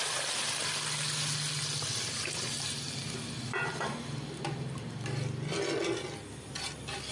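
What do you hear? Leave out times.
Sliced onions and green chillies frying in hot oil, sizzling, while a metal spatula stirs them, clinking and scraping against the metal pot.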